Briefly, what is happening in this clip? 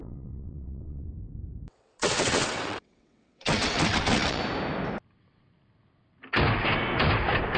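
Short-barrelled AK rifle in 7.62×39 with a muzzle brake firing. After a fading low noise.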